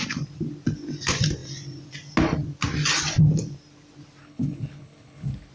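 Plastic clicks and rustles from handling the detergent bottles and dosing cap, a handful of short sounds with the loudest about three seconds in and a few fainter ones near the end, over a faint steady hum.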